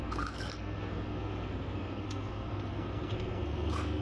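Flamin' Hot Cheetos crunching as they are chewed, two short crunches about half a second in and near the end, over a steady low background hum.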